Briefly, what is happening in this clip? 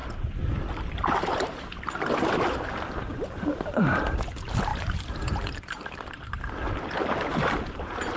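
Water sloshing and splashing close by, in irregular surges.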